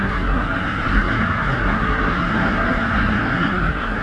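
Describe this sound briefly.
Steady rush of air flowing past a helmet-mounted GoPro during paraglider flight: an even windy hiss over a low rumble.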